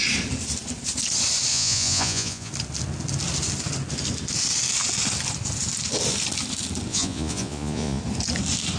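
A pig close by, breathing and grunting low, with two soft breathy hisses and scattered small clicks and scuffs in the dirt.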